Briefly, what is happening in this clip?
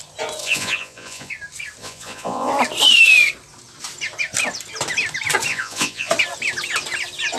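Chickens calling on and off.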